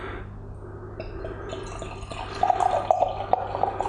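Beer poured from a glass bottle into a stemmed tulip glass: a soft splashing stream, turning about two and a half seconds in to louder, quick gurgling pulses from the bottle neck.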